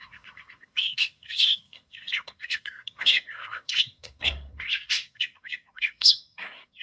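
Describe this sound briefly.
Male budgerigar warbling: a continuous chatter of quick chirps, clicks and squeaky notes.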